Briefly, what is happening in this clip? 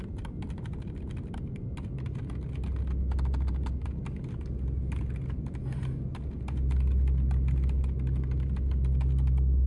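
Rapid, irregular typing on a computer keyboard.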